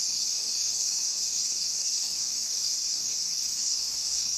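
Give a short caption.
Kaempfer cicadas (niinii-zemi) droning in chorus as one steady, high-pitched hiss.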